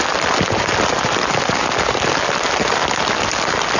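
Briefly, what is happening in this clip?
Heavy rain falling steadily on a tent and the grass around it, with many sharp single drop hits standing out from the hiss.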